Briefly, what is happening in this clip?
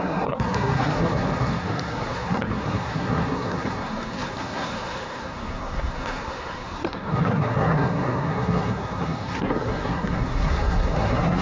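Aerial firework shells bursting.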